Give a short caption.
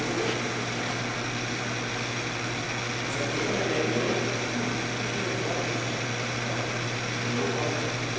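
A steady low hum of indoor room noise, with faint, indistinct voices now and then.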